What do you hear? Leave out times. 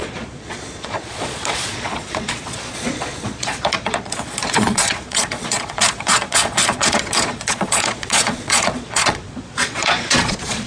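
A ratchet clicking in quick runs as a car battery terminal clamp is tightened.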